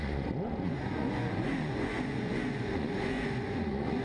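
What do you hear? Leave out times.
Yamaha YZF-R1 crossplane inline-four racing engine idling steadily on the starting grid.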